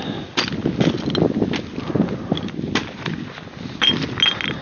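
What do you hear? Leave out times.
Footsteps on loose shale scree: flat stone plates shift and clink sharply against each other underfoot, in an irregular series of clicks with a low rustling noise beneath.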